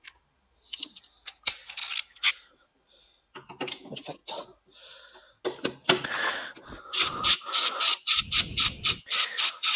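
Long ratchet with a 12 mm socket turning out a bolt of the lower airbox housing. It starts with a few scattered clicks and knocks, then from about two-thirds of the way in the pawl clicks in quick, even strokes, about four or five a second.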